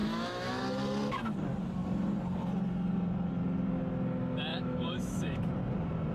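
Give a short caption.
Mitsubishi 3000GT VR-4's turbocharged V6, heard inside the cabin, revs hard through a gear with a high turbo whistle.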